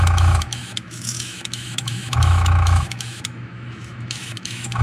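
Airbrush compressor motor humming in short bursts of about half a second, three times, roughly every two and a half seconds, as the airbrush is triggered at low pressure to spatter paint. Light clicks and a faint air hiss between the bursts.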